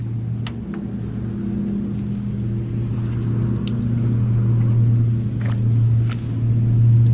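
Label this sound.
engine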